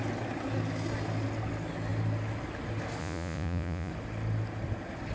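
Sailing yacht's engine running steadily at low revs as the boat motors slowly, a low hum that swells and fades slightly, with wind noise on the microphone.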